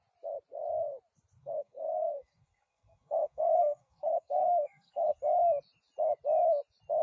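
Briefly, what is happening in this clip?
Spotted dove cooing.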